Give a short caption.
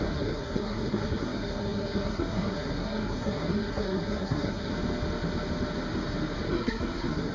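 Steady whir of a small electric motor and fan, running evenly throughout.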